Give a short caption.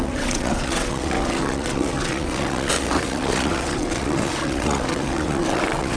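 Motorboat engines running at low speed with a steady hum.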